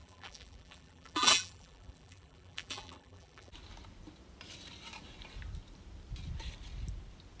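Wooden spoon stirring whole plums and sugar in a metal pot, with one sharp knock of the spoon against the pot about a second in and a few lighter clicks a second later. A low rumble comes up in the second half.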